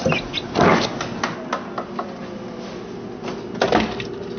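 Several soft knocks and rustles, then the steady hum of an open refrigerator. Near the end come two sharp clicks as a plastic bowl is taken off a fridge shelf.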